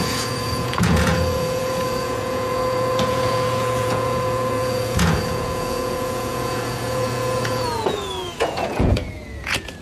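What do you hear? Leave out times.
Vacuum cleaner running with a steady whine as its crevice nozzle cleans out a sheet-steel camp wood stove, the nozzle knocking against the steel a few times.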